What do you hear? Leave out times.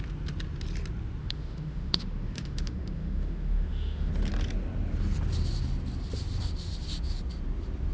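Steady low rumble with scattered clicks and taps from hands handling a USB cable and a small plastic DC fan.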